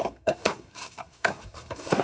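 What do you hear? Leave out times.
Dog food bowls being picked up off a tiled floor and stacked.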